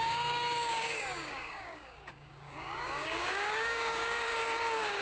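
EGO 18-inch 56-volt battery chainsaw running with a high, steady electric whine. About half a second in it winds down as the trigger is let off, a click sounds, and it spins back up to full speed.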